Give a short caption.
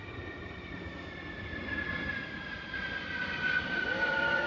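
An airplane passing overhead: a steady rumble growing louder, with high whining tones sliding slowly down in pitch.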